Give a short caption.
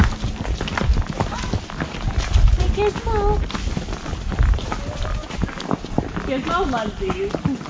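A horse's hoofbeats on a dirt forest trail, a steady run of short clicks, with brief low rumbles now and then and short fragments of voices.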